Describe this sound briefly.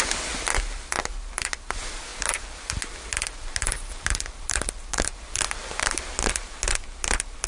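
A mascara tube handled close to the microphone.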